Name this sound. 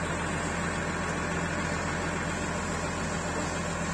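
machine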